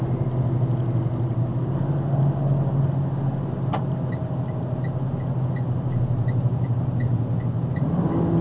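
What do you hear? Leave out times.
A box truck's engine running inside the cab while driving, with road noise.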